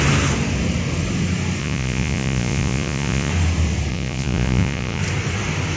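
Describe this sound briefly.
An engine running steadily, its low hum shifting a little in pitch now and then.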